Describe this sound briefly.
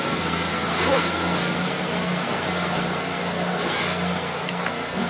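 Diesel multiple-unit passenger train running past and away along the platform.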